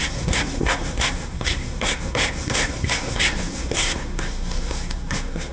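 A comb raked again and again through cotton macramé cord, fraying the cut ends into fluff: short scratchy strokes, about three a second.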